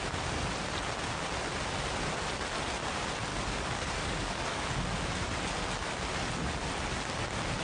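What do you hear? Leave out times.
Heavy rain falling steadily on broad banana and palm leaves, a dense, even hiss.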